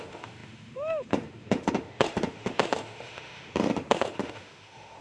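Aerial fireworks bursting: an irregular string of sharp bangs, thickening into a rapid cluster a little before four seconds in.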